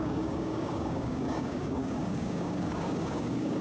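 Stand-up jet ski's two-stroke 1200 cc Yamaha engine running hard through freestyle turns, its pitch rising and falling slightly, with the hiss of water spray.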